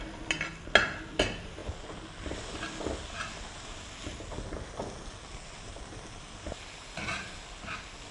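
Vegetables and paneer being mashed in a sizzling masala on a hot tawa: four sharp knocks of the utensil against the pan in the first second and a half, then steady sizzling with soft mashing and scraping.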